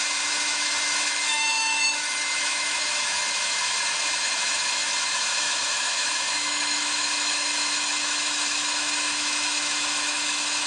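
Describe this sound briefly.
CNC milling machine cutting aluminium with a small end mill: the spindle runs steadily under an even hiss of spray-mist coolant, with a high whine held throughout and a low hum that drops out and returns a few times as the cut goes on.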